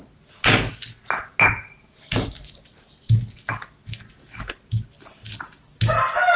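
Stone pestle knocking on a flat stone cobek as garlic cloves are smashed: a run of irregular sharp knocks, one or two a second. Near the end a rooster crows.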